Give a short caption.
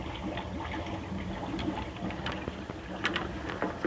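Aerobic septic treatment unit running, its aerator bubbling and churning the sewage in the open tank: a steady watery wash over a low steady hum. A few light clicks and knocks break in.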